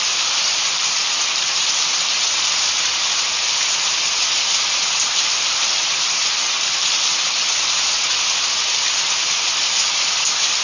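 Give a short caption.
Steady rain sound: an even, unbroken hiss with no breaks or changes.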